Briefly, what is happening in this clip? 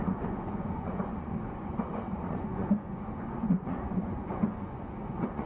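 Running noise of a JR East E233-0 series electric commuter train heard inside the car: a steady drone of wheels on rail and traction equipment.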